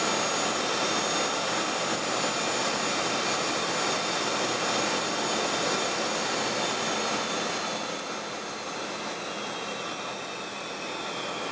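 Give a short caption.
Jet aircraft engines and airflow heard from inside the cockpit on final approach: a steady rushing noise with a high whine.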